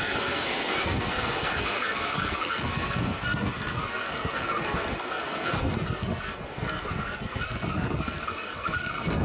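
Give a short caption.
Wind gusting on the microphone over small surf breaking on a sandy beach, with a faint steady whine underneath.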